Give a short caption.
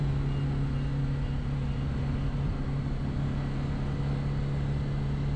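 In-cabin drone of a 1969 Reliant Regal three-wheeler's four-cylinder engine cruising at a steady speed, around 4,000 rpm.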